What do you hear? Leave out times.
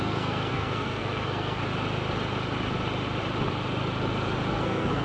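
Honda ADV 160 scooter's single-cylinder engine running steadily while riding, a low hum under an even rush of wind and road noise.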